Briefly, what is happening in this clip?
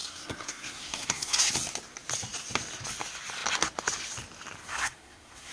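A single sharp click.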